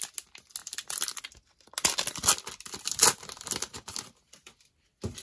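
Plastic wrapper of a trading-card cello pack being torn open and crinkled in the hands, loudest between about two and three and a half seconds in. A soft knock comes near the end.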